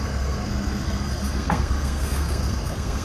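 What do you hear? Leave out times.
Crickets chirping steadily at night over a low background rumble.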